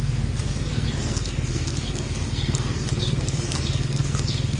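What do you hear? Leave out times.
Tortoise biting and chewing clover leaves.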